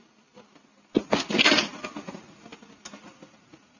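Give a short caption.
Handling noises on a kitchen counter.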